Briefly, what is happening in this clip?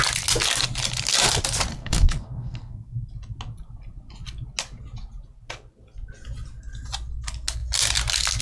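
Foil trading-card packs being torn open and their wrappers crinkled, in two bouts of crackling, with scattered light clicks and taps from the cards between.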